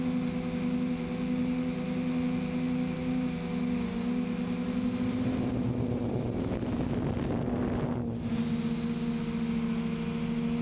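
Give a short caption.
Hexacopter's electric motors and propellers running in flight, heard close from a camera on the craft: a steady whine of several tones over a hiss.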